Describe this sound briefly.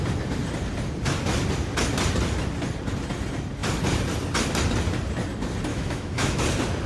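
R46 subway train running past on the tracks, its wheels clicking rapidly over the rail joints over a heavy rumble.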